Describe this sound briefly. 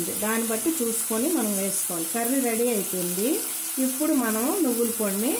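A woman talking in short phrases, with brief pauses, over a faint sizzle from yardlong beans frying in a pot as they are stirred.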